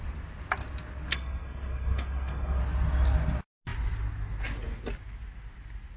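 A few scattered sharp knocks and clicks of tools on a BMW diesel engine as its carbon-fouled injectors are worked out, over a low rumble of handling noise.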